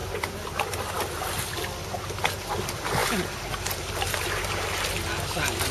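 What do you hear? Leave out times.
A river boat's engine running with a low, steady hum, while people talk in the background.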